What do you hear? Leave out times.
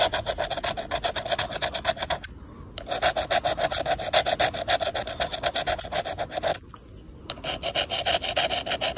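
Scratch-off lottery ticket being scratched, the coating scraped away in rapid back-and-forth rasping strokes that stop briefly a few times.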